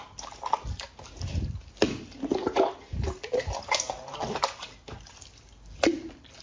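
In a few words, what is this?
slime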